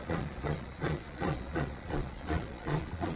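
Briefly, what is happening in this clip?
Narrow-gauge steam locomotive working a train, its exhaust chuffing in a steady quick rhythm.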